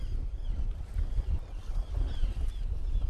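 Wind rumbling on the microphone of a boat out on open water, with a few faint short chirps above the rumble.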